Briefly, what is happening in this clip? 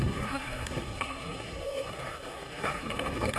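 Wind buffeting the microphone and water rushing along the hull of a T-10 racing sailboat under sail.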